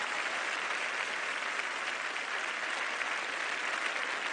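Crowd applauding, a steady dense clapping that holds at an even level.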